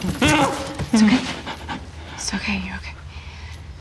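A young man panting and whimpering without words, in a distressed state: a few short breathy voiced sounds in the first three seconds, then quieter.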